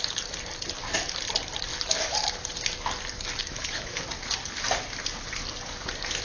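A litter of three-week-old German shorthaired pointer puppies eating wet weaning food from trays: a steady patter of quick wet lapping and smacking clicks, with a few brief high puppy squeaks scattered through it.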